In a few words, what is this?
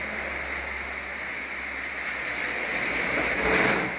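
background noise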